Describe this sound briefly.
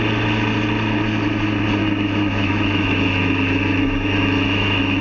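Motorcycle engine running steadily at cruising speed, recorded on the bike itself.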